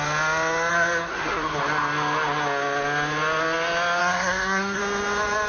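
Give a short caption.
Onboard sound of a TaG Restricted kart's 125cc two-stroke engine at racing speed.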